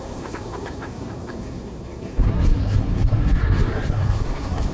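A cow moos once, a short call that rises and falls about three and a half seconds in, over a loud low rumble that starts suddenly about two and a half seconds in.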